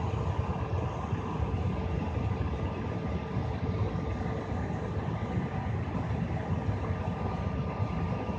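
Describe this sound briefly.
Steady cabin noise inside a CRJ-700 airliner standing at the gate before departure.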